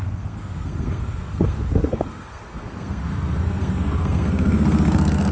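Audi R8 sports car engine running as the car pulls slowly out to the junction, its low rumble growing louder over the last three seconds.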